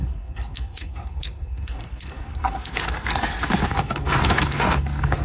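A handful of sharp light clicks and taps, about five in the first two and a half seconds, then rustling: things being handled and moved about in a car's trunk.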